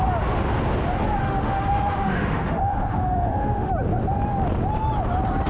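Expedition Everest roller coaster train running along its track, a steady heavy rumble with wind buffeting the microphone. Over it come repeated short, high yells from the riders.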